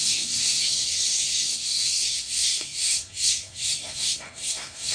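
Cicada buzzing in a rhythmic, high-pitched pulse, about two to three pulses a second. Under it is a soft scraping of potting soil being worked by hand.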